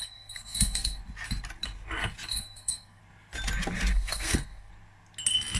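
Steel spacer tubes from a bearing extractor kit being handled, clinking and scraping against each other and against the puller's threaded bar as one is set over it. The sound comes in several short bursts of clinks and scrapes.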